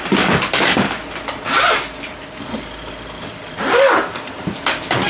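A few short rustling, rubbing handling sounds, with quieter stretches between.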